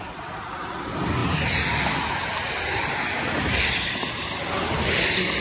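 Traffic passing on a wet highway: several vehicles going by one after another, their tyres hissing through the spray on the road.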